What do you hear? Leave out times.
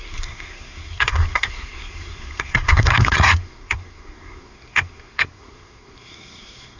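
Action-camera sound of BMX riding.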